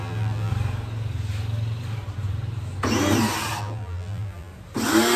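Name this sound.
pressure washer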